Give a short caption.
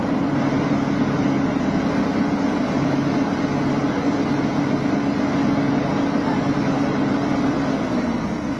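Heavy diesel engine running hard under load with a steady droning tone.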